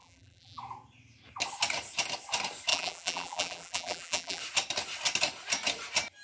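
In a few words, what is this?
chicken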